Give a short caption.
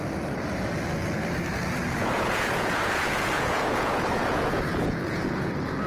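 A pack of racing ATVs (quad bikes) launching together from a mass start, many engines revving hard at once.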